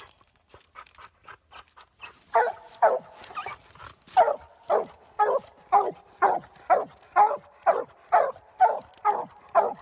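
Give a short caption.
Leopard hound barking treed at the base of a tree, the steady chop of a hound that has a raccoon up the tree.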